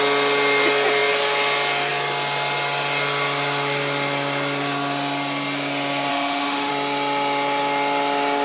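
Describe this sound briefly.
Stihl BG 86 handheld leaf blower's two-stroke engine running steadily at high speed, a continuous drone over the rushing hiss of air from its tube.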